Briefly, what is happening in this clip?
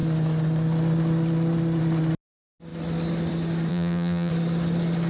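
Tractor engine running steadily at a constant speed, driving a chestnut husking machine: an even hum under the noise of the machine at work.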